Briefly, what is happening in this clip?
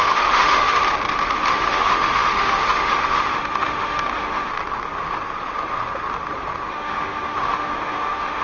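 Steady, loud noise of a car driving through a heavy downpour, heard inside the cabin: rain on the roof and windscreen mixed with tyres on a wet road.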